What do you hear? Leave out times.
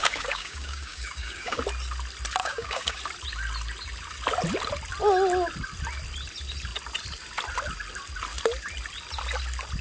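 Shallow stream water trickling over rock, with repeated splashes as hands grab at a catfish in the water.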